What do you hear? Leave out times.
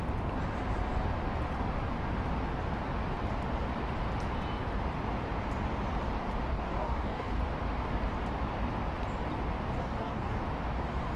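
Steady rumble of road traffic from cars and trucks crossing a bridge, deep and even, with no single event standing out.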